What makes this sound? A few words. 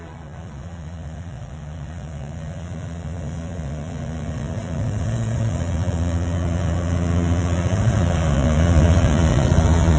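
freight train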